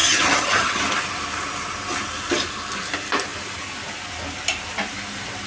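Chicken pieces sizzling faintly in a metal wok with a little water and spices, while a spatula stirs them, making a few sharp clicks and scrapes against the pan, the loudest about a third of half a second in and about three seconds in.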